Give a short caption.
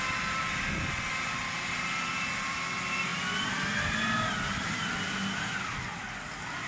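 FTMH FTF 33-12 heavy forklift's diesel engine running, its pitch rising and falling with a whine as it works.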